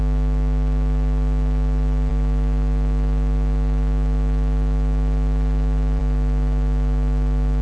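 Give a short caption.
Steady electrical mains hum with a layer of hiss, unchanging throughout and with no sound from the filmed scene: the hum of a silent home movie's transfer rather than anything on location.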